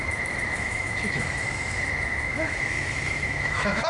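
Steady night-time insect trill, one unbroken high tone over a faint hiss. Near the end a person starts crying out in a wavering voice.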